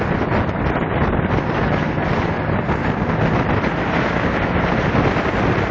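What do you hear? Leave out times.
Wind rushing over the microphone of a motorcycle riding at road speed, with the steady drone of its engine underneath.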